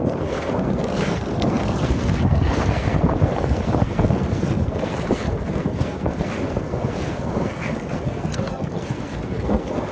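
Steady wind buffeting the camera's microphone, a dense low rumble with no break, and faint voices under it.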